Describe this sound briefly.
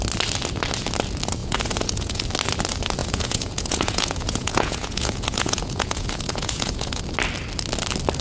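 Log fire burning in a fireplace, crackling: many irregular sharp pops and snaps of varying loudness over a steady soft hiss.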